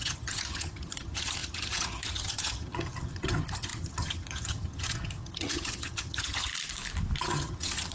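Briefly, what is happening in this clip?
Plastic packaging crinkling and rustling in irregular bursts of short crackles as bubble wrap and a small plastic bag are handled and cut open with scissors.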